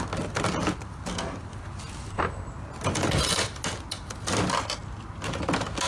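Irregular clicks and knocks from handling, with a louder clattering rustle about three seconds in.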